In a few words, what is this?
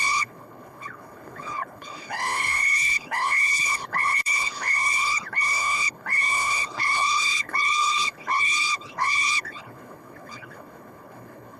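peregrine falcon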